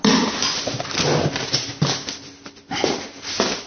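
Handling noise on the recording device: a sharp click, then irregular knocks, rubbing and rustling as it is grabbed and moved.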